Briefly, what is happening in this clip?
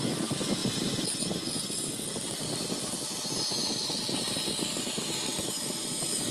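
Bandsaw running and cutting curves through thick wooden blanks, a steady loud noise of the blade in the wood.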